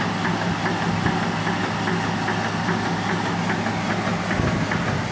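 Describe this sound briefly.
Steam engine of a farm-waste (biomass) fired generator running, its flywheel belt-driving the generator, with a fast, even knocking over a steady hum.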